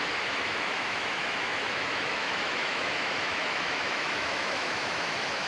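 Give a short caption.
Artificial waterfall pouring over rocks into a koi pond: a steady rushing of falling water.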